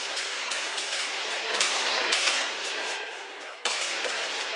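Several shotguns firing in an irregular, overlapping string of shots from a line of shooters, each blast ringing on under the range's roof. A sharp shot near the end stands out.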